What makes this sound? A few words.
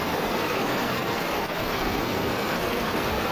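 stream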